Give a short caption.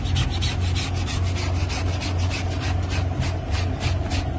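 Stiff bristle brush with a wooden back scrubbing a wet, chemical-treated shirt on a washing slab, working the last traces of stain out after soaking.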